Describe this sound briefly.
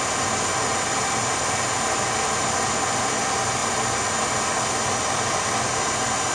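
Steady hiss and hum with several constant high whining tones, unchanging throughout; no sound from the filmed scene itself, as the 8mm home movie is silent.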